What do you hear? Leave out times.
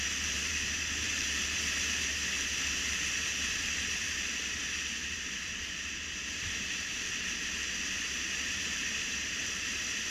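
Steady road, engine and wind noise of a car driving along a highway.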